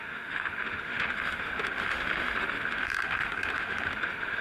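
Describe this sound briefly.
Steady ride noise from a camera mounted on a moving bicycle on a paved path: wind and rolling noise, with several sharp knocks as the bike goes over bumps.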